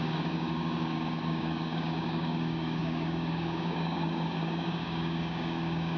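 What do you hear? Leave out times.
Tractor diesel engine running steadily at an unchanging speed.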